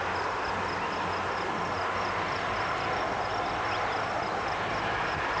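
A steady rushing noise of open-air ambience that grows slightly louder toward the end, with a faint high pulse repeating several times a second.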